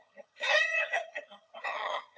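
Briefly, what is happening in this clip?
Domestic geese honking.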